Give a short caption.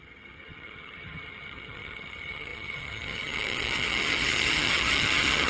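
A formation of military jets passing overhead.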